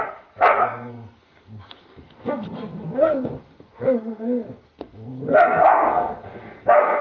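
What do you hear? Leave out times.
Galgo and sloughi sighthounds barking over and over while play-fighting, in clusters of short sharp barks with a few longer, lower calls between them.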